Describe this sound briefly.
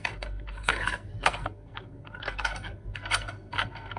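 Irregular light clicks and taps of an acrylic sheet and metal wing-nut hold-down clamps being handled and set on an aluminium CNC bed.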